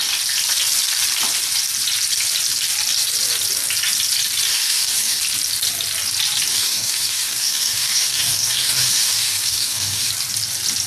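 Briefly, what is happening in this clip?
Brinjal halves coated in spice paste sizzling steadily in hot mustard oil in a metal frying pan, with a few light scrapes and taps of a spatula against the pan as the pieces are turned.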